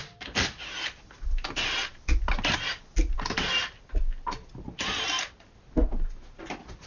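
Impact wrench with a 22 mm socket spinning the lug nuts off a car wheel in a string of short bursts.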